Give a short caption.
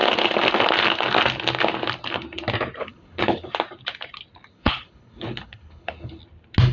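Clear plastic bag of glass seed beads crinkling as it is folded and handled.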